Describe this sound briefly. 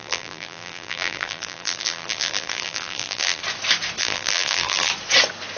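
Pokémon booster pack and its plastic blister sleeve being handled and opened.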